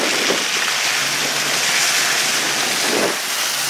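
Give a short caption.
4x4 truck driving slowly along a snowy, slushy logging road: a steady rush of tyres through snow and slush over a low engine note, with wind on the microphone.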